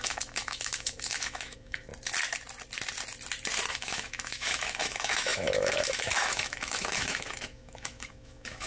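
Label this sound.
foil wrapper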